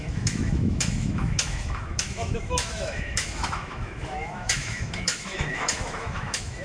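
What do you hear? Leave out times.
Open-air market ambience: indistinct voices of people around the stalls, a low rumble that comes and goes, and scattered sharp clicks and knocks.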